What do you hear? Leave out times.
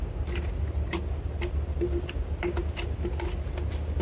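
Clear slime mixed with glitter makeup being stretched, folded and squeezed by hand: a run of small sticky clicks and pops, with two brief bursts of high chirping squeaks.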